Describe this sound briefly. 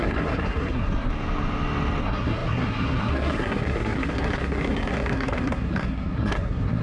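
Yamaha RX-King 135cc two-stroke motorcycle engine heard from the rider's seat, its pitch rising and falling again and again as the throttle is opened and closed on the move.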